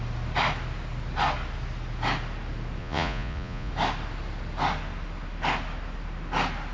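Baldwin-built NSW 59 class 2-8-2 steam locomotive 5910 working a train, its exhaust beating out slow, even chuffs about six every five seconds, over a low steady hum.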